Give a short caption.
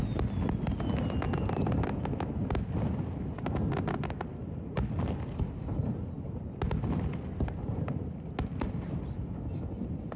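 Aerial fireworks display.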